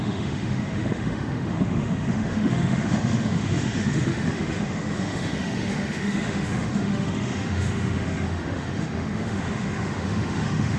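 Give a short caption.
CSX intermodal freight train rolling past.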